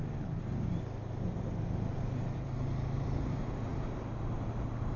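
Honda CB500X motorcycle's parallel-twin engine running at a steady highway cruising speed, a constant low hum under rushing wind noise.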